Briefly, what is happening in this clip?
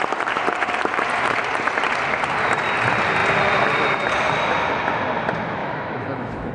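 Badminton doubles play in a large sports hall: sharp racket strikes on the shuttlecock and players' footwork on the court, over a steady background of voices in the hall.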